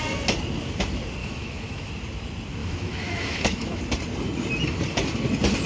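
Passenger coaches of a Thai ordinary train rolling past close by: a steady rumble broken by sharp, irregular clacks of the wheels over rail joints. Brief metallic wheel squeals come near the start and again about three seconds in.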